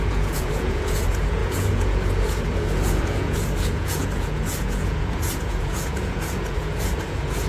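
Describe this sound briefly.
UNO Platinum Edition playing cards being dealt one at a time from one hand into a fan in the other, a string of light papery flicks and slides at an uneven pace.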